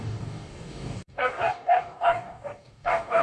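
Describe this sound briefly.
A dog barking.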